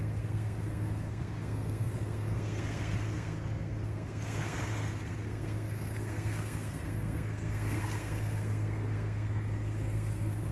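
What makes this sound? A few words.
engine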